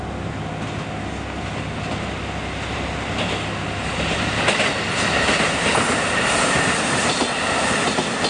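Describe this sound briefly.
KiHa 75 diesel railcar train approaching and passing close by at speed.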